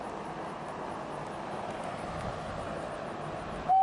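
Steady outdoor background noise, an even hiss like distant traffic or wind on the microphone. About four seconds in comes a brief, louder single tone, and then the sound cuts off abruptly.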